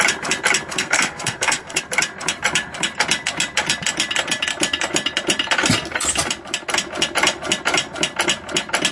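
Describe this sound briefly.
A 105-year-old Woodpecker hit-and-miss engine running.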